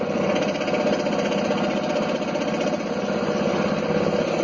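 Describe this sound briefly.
Scroll saw running steadily, its blade cutting through a thin board along a paper pattern, with a few small dips in level as the piece is turned.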